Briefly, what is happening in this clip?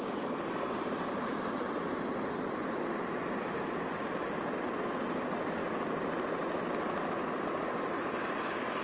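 Turbine tour helicopters running on the pad: a loud, steady rush of rotor and engine noise with a high, even turbine whine.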